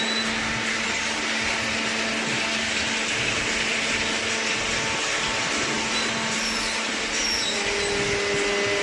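Steady whirring noise of cardboard baling machinery running, with a faint even hum underneath.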